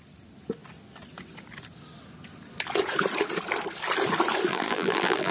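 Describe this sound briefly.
Water splashing and sloshing in a plastic tub as a hand swishes and scrubs a plastic toy under the surface.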